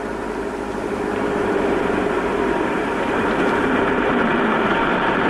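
Engine of a light flatbed truck running as it drives up, growing steadily louder as it approaches. A man's voice starts right at the end.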